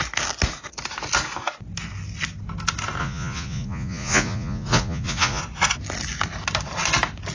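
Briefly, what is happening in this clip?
Toy packaging being torn open and handled, heard as bursts of tearing and crinkling with scattered clicks and taps.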